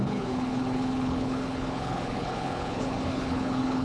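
Steady mechanical hum, like a running engine or machine, with faint steady tones through it. A man's amplified voice is heard briefly at the very start.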